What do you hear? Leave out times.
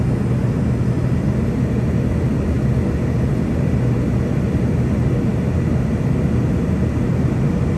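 Cabin noise inside an Embraer ERJ145 jet in flight: the steady low drone of its rear-mounted Rolls-Royce AE3007 turbofan engines under a constant rush of airflow, unchanging throughout.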